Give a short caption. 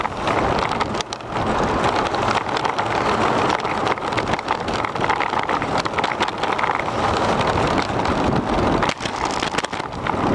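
Wind rushing over the microphone of a moving bicycle, steady throughout, with irregular bumps and rattles from the ride along the path.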